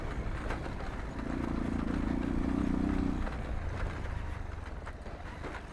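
Motorcycle engine running as the bike is ridden along a rough dirt track. The engine note strengthens under throttle for a couple of seconds in the middle and again near the end, with a few light knocks.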